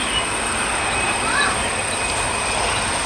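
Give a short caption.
Boeing 737-400's CFM56 jet engines on final approach to landing: a steady roar with a faint high whine, slowly growing louder as the airliner nears the runway.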